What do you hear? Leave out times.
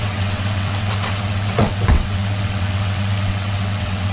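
Chicken sisig sizzling steadily in a frying pan over a constant low hum, with a few light knocks here and there.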